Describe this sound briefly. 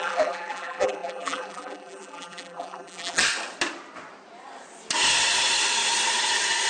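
Ditting burr coffee grinder grinding a dose of coffee beans.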